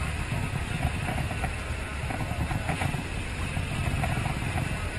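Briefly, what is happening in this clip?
Sport-fishing boat's engine running with a low, steady rumble, mixed with the noise of sea and wind.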